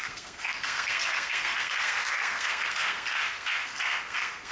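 Audience applauding, building up just after the start and thinning out near the end.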